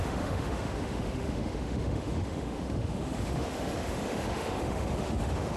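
Ocean surf breaking and washing up on a beach, with wind rumbling on the microphone. The wash eases a little midway and builds again toward the end.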